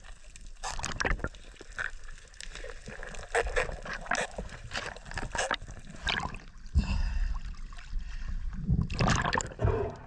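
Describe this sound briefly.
Underwater sound.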